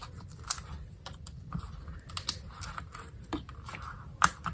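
Light, irregular clicks and taps of fingernails and card stock as foam adhesive dots are stuck onto a paper card panel and pressed down, the sharpest click a little before the end.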